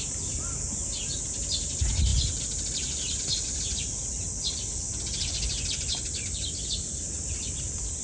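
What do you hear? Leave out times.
Outdoor ambience.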